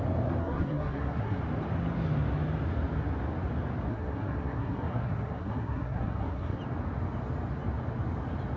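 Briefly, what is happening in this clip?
Steady low rumble of passing vehicle traffic in city street ambience.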